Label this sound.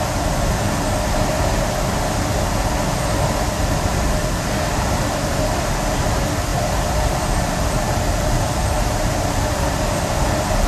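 lab equipment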